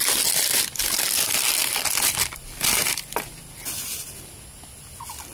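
Foil coffee packet crinkling in a hand for about three seconds, ending in a sharp click. Then fainter rustling follows as ground coffee is poured from the packet into a moka pot's filter basket.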